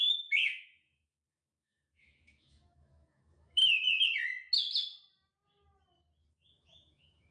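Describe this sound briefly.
Chestnut-capped thrush singing.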